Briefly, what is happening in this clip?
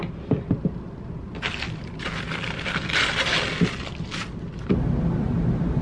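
Handling a new handbag on a table.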